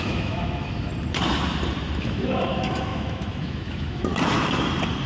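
Badminton racket strings striking a shuttlecock in a serve and rally: a few sharp hits a second or more apart, the loudest near the end, ringing in a reverberant sports hall.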